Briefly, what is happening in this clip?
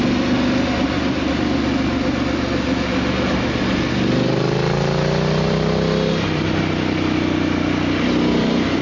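2018 Triumph Street Scrambler's 900 cc parallel-twin engine running through a Vance & Hines exhaust, cruising at steady throttle.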